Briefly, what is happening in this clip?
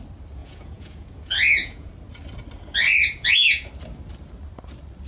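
A 17-day-old white dove squab giving short, high-pitched squeaky peeps. About twenty of them are spread through the stretch, many coming in quick pairs.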